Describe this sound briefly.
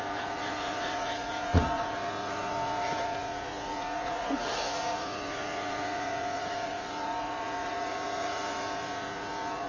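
Corded electric hair clippers buzzing steadily as they shave hair off a man's head, with a patchy hiss of cutting coming and going.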